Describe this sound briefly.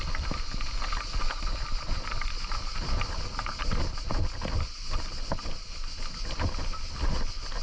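Wind rumbling on the microphone of a moving bicycle, with irregular clicks and rattles from the bike over the road surface and a steady high hiss.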